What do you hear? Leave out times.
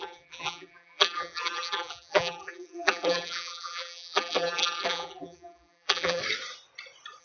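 Raw mutton pieces sizzling in hot oil in a pressure cooker while a spatula stirs them, scraping and knocking against the pot.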